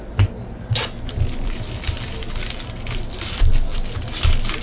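Foil trading-card pack wrapper crinkling and being torn open by hand, with a few soft knocks as cards are handled.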